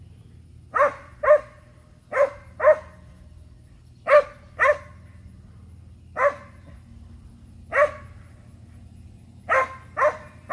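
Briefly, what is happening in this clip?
A dog barking again and again.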